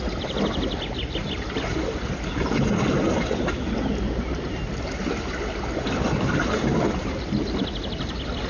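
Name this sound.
sea waves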